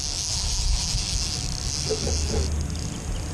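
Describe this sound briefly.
Click-and-pawl fly reel ratchet buzzing in two spells as the spool turns, with single slower clicks where it slows. Wind rumbles on the camera microphone underneath.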